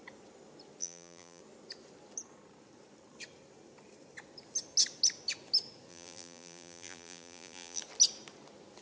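Short, high bird chirps, scattered at first, then a quick run of about five around the middle and two more near the end, over a faint low background hiss.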